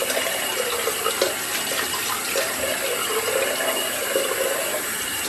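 Bathroom sink tap running in a steady stream, cutting off just before the end.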